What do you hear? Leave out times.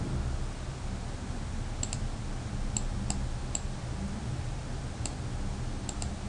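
Computer mouse clicking, a few sharp single and paired clicks at uneven intervals, over a steady low hum.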